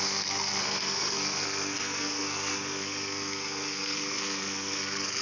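Gasoline lawn mower engine on a remote-controlled lawnbot running steadily as the mower drives itself across the lawn cutting grass.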